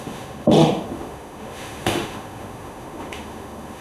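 Hard knocks in a woodworking shop: one sharp, loud knock with a short ring about a second in, a softer one around two seconds in, and a faint tick later.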